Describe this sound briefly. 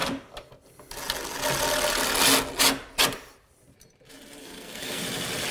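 Cordless drill driving screws into cabinet door hinge hardware: the motor whirs in several short runs, stopping and starting.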